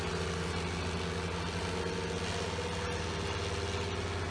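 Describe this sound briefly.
Two vintage tractor engines, a Minneapolis-Moline's and a red tractor's hitched in tandem, running hard under load as they pull a weight-transfer sled, a steady engine sound that wavers slightly in pitch.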